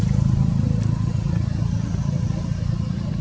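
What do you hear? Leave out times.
A motor vehicle engine running at a steady pitch, slowly fading.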